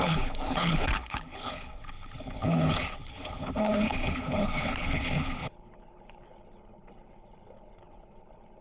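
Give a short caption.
Spearfishing dive heard through an underwater camera.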